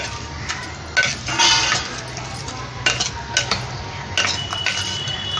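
Wooden spatula stirring raw chicken pieces through a thick yogurt and chili marinade in a glass bowl, with irregular soft scrapes and knocks against the glass.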